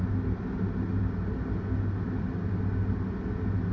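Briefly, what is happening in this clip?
Heavy diesel engine running steadily at a constant speed: a deep drone with a regular low throb.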